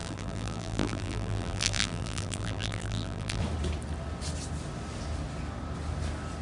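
Handling noise from someone moving about a small room: a few sharp clicks and rustles, most of them between about one and three and a half seconds in, over a steady low hum.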